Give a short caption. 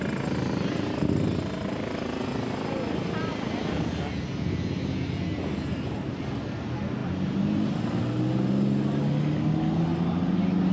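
Busy city road traffic heard from the sidewalk, a steady mix of car and motorbike engines and tyres.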